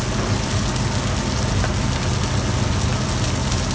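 Burger patty, halloumi and a fish fillet sizzling on a hot flat-top plancha griddle, a steady frying crackle with faint spits, over a steady low hum.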